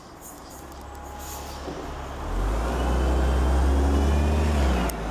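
Class 170 Turbostar diesel multiple unit approaching, its underfloor diesel engines a low drone that grows steadily louder and peaks about four seconds in. A single sharp click comes about five seconds in.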